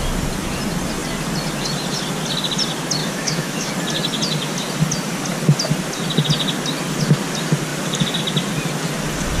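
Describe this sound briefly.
Birds chirping outdoors: many short, high, downward-sweeping chirps.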